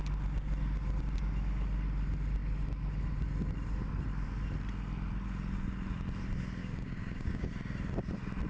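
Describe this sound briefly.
An engine running steadily at a constant speed.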